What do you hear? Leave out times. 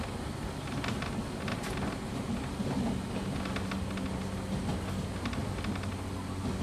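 Running noise inside a JR 115-series electric train's motor car at speed: a steady rumble of wheels on rail, with scattered clicks over the rail joints and a constant low traction-motor hum.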